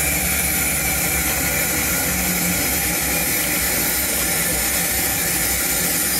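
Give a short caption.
Model steam tank locomotive in 7mm scale running along the track.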